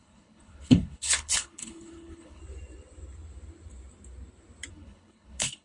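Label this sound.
desoldering pump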